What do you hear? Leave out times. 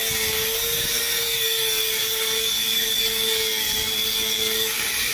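HL Premier DG 850 4-inch angle grinder cutting through a 25 mm solid steel bar with a cut-off disc: a steady grinding whine that wavers slightly in pitch, with a few brief dips.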